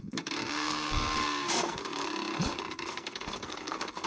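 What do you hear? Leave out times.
Injured pit bull whining in long, drawn-out cries.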